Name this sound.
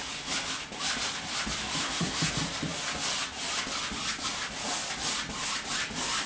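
paintbrush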